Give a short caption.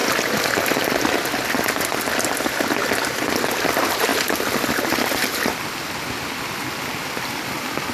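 Heavy rain falling on standing floodwater.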